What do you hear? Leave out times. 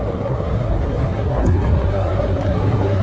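Car engine and road rumble heard from inside the cabin while driving.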